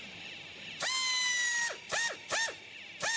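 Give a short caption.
Handheld power strapping tool tensioning green plastic strap around a compressed bale of used clothes.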